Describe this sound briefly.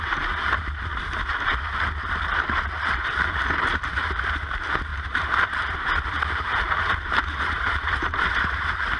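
Cross-country ski gliding in a groomed classic track, heard through a camera mounted on the ski: a steady, loud hiss and rumble of the ski sliding on the snow, with wind on the microphone.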